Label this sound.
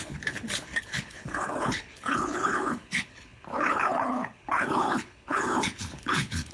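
dog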